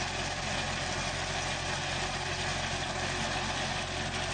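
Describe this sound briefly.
Farm tractor engine running steadily under load, driving a PTO-powered root digger whose shaker conveyor is lifting ginseng roots out of the soil.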